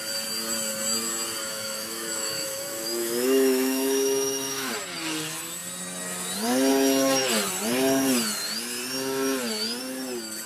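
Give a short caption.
RC Katana stunt plane's motor and propeller buzzing throughout.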